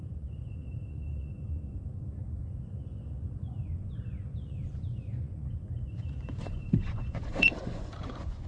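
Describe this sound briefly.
Steady low outdoor rumble with faint bird chirps.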